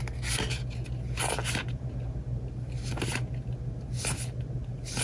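Magic: The Gathering trading cards sliding against each other as they are flipped one at a time through a stack, a short swish about once a second, with a sharp click about half a second in. A low steady hum runs underneath.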